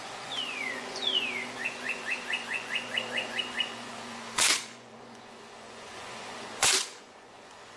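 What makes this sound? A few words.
air pistol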